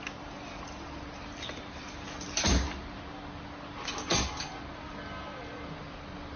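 Two sharp knocks about a second and a half apart, the first the louder, over a faint steady hum.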